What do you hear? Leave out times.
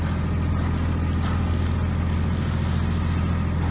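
Boat engine running steadily with an even low hum.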